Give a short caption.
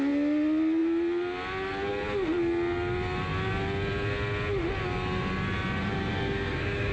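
Suzuki GSX-R 750 SRAD's inline-four engine heard from on board under hard acceleration.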